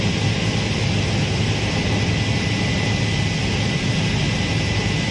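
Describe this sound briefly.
Helicopter in cruising flight heard from inside the cabin: a loud, steady engine and rotor noise with a thin high tone held on one pitch throughout.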